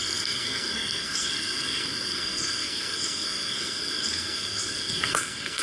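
Steady chorus of crickets and other insects: an even, high trill with a fainter chirp repeating above it. A sharp click near the end, then a few lighter clicks.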